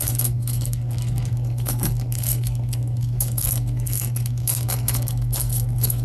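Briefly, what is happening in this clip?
Scratchy crackling and rustling as a colorpoint British Longhair kitten bats at a feather wand toy and claws at a fabric blanket. Many short, scattered scratches.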